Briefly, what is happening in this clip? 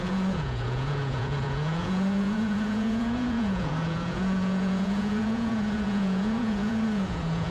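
Hyundai i20 N Rally1 Hybrid rally car's 1.6-litre turbocharged four-cylinder engine heard from inside the cockpit, driven flat out: the engine note climbs and drops again and again as the driver accelerates, shifts and lifts.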